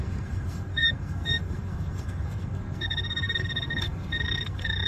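Handheld metal-detecting pinpointer probe beeping in a freshly dug hole: two short high beeps about half a second in, then long, almost continuous tones from about two and a half seconds in. The beeping signals a metal target still in the soil. A steady low rumble runs underneath.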